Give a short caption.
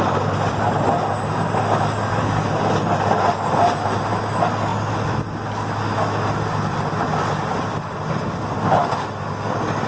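Morbark 4600XL tracked horizontal grinder running under load.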